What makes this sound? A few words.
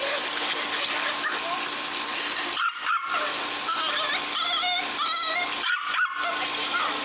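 dog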